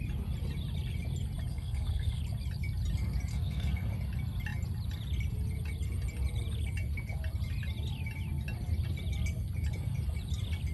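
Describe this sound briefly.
Birds calling over and over in short falling notes, over a steady high-pitched insect trill that pulses now and then, with a low steady rumble underneath.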